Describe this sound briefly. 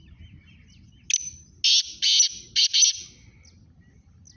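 Caged black francolins calling.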